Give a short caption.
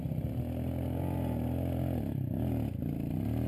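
Off-road motorcycle engine revving hard and unevenly, the pitch rising and falling again and again, as the bike struggles up a steep, loose dirt climb.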